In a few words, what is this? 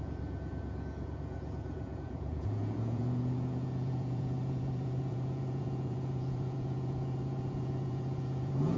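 SUV engine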